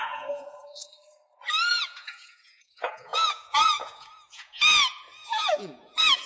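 A loud shout, then a run of short, high-pitched cries, each rising and falling, as someone is beaten with a wooden stick.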